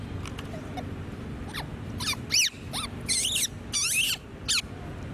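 Long-tailed macaque squealing: about half a dozen short, shrill screeches that bend up and down in pitch, starting about one and a half seconds in and ending near the end, at another monkey crowding in on its food. A steady low background rumble runs underneath.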